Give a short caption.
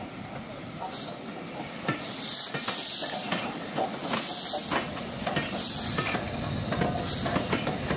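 LMS Royal Scot class 4-6-0 steam locomotive 46115 Scots Guardsman moving slowly.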